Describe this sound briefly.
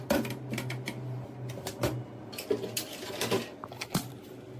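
Handling of computer parts: scattered clicks and light knocks of plastic and metal pieces being set down and fitted.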